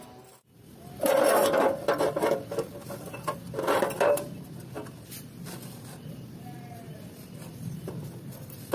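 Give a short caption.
Steel pipes being handled on a steel work table.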